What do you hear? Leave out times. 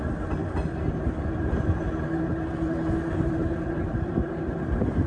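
A vintage Perley Thomas streetcar running along its track, heard from on board.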